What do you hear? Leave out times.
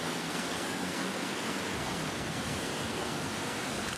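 River rapids rushing loudly and steadily.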